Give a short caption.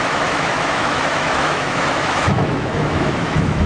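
Heavy downpour: a loud, steady hiss of rain pouring down.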